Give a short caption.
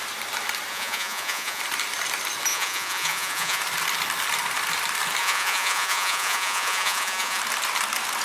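TT-scale model trains running on the layout: the steady whirr of small electric locomotive motors and wheels on track, with fine rapid clicking from wheels rolling over rail joints.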